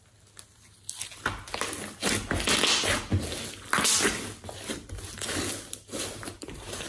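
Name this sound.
slime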